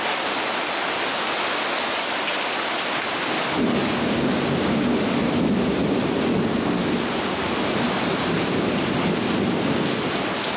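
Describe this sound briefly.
Heavy rain pouring down in a steady, dense hiss.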